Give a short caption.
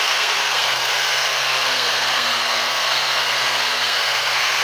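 Angle grinder spinning a CD in place of a cutting disc, running at full speed as it is pressed into a fruit.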